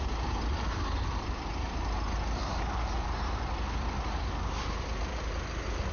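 Car engine idling, a steady low rumble.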